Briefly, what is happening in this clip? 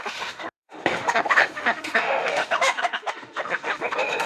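A flock of hens and roosters clucking and squawking, many birds at once in a busy, overlapping chorus.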